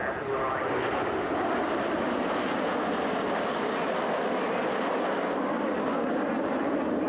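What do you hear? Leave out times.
Steady jet noise from a formation of Red Arrows BAE Hawk T1 jets, each powered by a single Adour turbofan, flying a smoke-on display pass.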